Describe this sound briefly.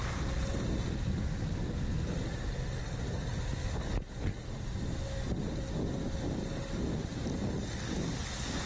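Lada Niva driving off-road through mud and puddles, heard from a camera mounted on the outside of the car: wind buffeting the microphone over the engine running and the tyres churning and splashing through water.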